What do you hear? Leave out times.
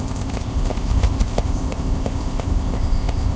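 Vehicle driving on a highway, heard from inside the cabin: a steady low road and engine rumble with a run of light clicks and rattles over it.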